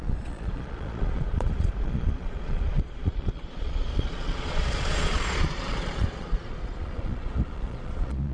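Road rumble and wind buffeting on the microphone from a vehicle driving along, with irregular low thumps. A louder rushing hiss swells and fades about four and a half to five and a half seconds in.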